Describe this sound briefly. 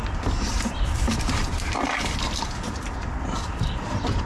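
Handling of a plastic funnel and a motor oil bottle.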